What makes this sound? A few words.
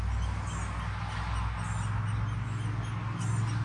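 bird nestlings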